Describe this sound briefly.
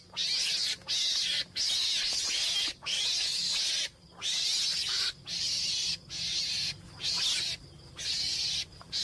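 Mongoose calling: harsh, high-pitched calls repeated over and over in rapid succession with short breaks between them.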